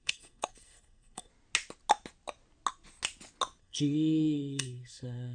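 Finger snaps keeping a loose beat, about three a second. About four seconds in, a man's voice sings two long, low held notes, the first sliding slightly down.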